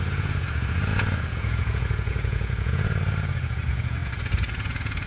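Off-road vehicle engines, a quad bike and a side-by-side, running faintly at low revs, swelling slightly a couple of times. A single sharp click sounds about half a second in.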